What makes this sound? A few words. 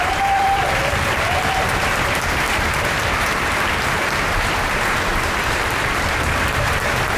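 audience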